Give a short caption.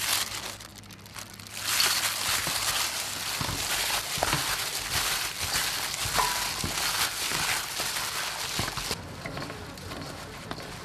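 Gloved hands mixing and rubbing seasoning into fish in a stainless-steel bowl: a rustling crinkle of thin plastic gloves against the wet fish.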